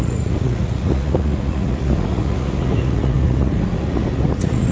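Wind buffeting the microphone while moving through street traffic, over a steady low rumble of engines and tyres from the surrounding motorcycles and cars.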